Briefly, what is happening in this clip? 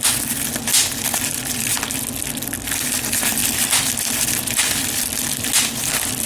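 Bubble wrap squeezed between the fingers, its bubbles popping one after another at uneven intervals amid the crinkling of the plastic.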